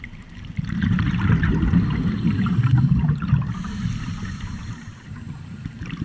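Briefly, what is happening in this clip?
Scuba regulator exhaust bubbles from a diver breathing underwater.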